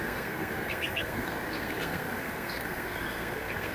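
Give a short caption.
Waterfowl calling faintly over a steady background hiss, with short high chirps scattered throughout.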